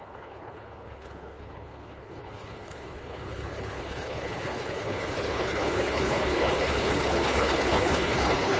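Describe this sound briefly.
Diesel-hauled freight train.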